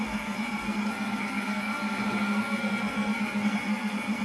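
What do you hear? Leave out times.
Snapmaker 2.0 A150 laser module working: a steady cooling-fan hum under the whine of the stepper motors moving the head.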